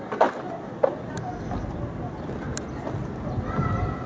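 Footsteps on a ship's deck: two sharp knocks in the first second, with faint voices of other people in the background.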